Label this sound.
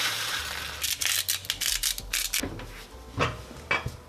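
kitchen handling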